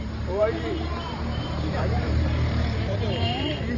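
Street ambience: a motor vehicle's steady low engine rumble passing close by, easing off about three seconds in, with people's voices in the background.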